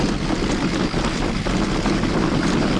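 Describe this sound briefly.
Mountain-bike ride on a rocky trail: wind buffeting the microphone and tyres rumbling and rattling over stones, getting louder and quieter by turns.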